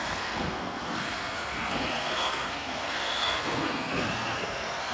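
Several electric 2WD RC off-road buggies racing on an indoor track: the whine of their motors rises and falls in pitch with the throttle over a steady rush of tyre and hall noise.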